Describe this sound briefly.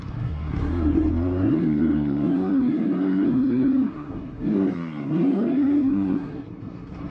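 Honda dirt bike engine at close range, revving hard and dropping back again and again as the throttle is opened and rolled off.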